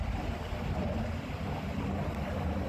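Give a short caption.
Airbus A319 twin-engine jet airliner passing overhead on approach.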